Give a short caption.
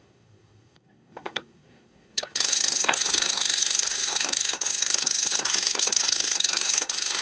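Steel powder being spread and levelled by hand inside a steel welding canister: scattered light metal clicks.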